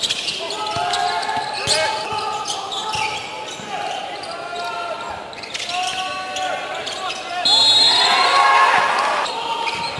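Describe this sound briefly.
Basketball game sound on an indoor court: the ball bouncing on the hardwood floor, with voices going on throughout.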